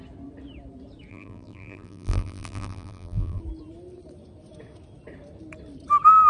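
Birds calling: two loud, short, arched calls near the end, each rising and then falling in pitch. A knock about two seconds in, followed by a couple of low thumps.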